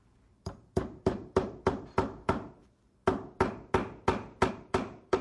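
A claw hammer tapping nails through a steel belt-splicing template into a wood plank: two runs of about seven quick strikes, roughly three a second, with a short pause between them. The nails are set only part-way, to hold the template in place.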